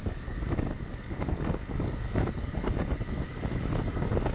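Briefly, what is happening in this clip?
Royal Enfield Interceptor 650 parallel-twin running at a steady cruise, heard under heavy wind noise on the microphone.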